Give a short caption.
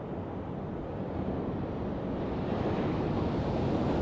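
Surf washing onto a sandy beach.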